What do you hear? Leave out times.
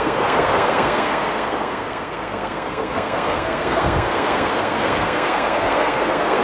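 Small sea waves washing against shore rocks.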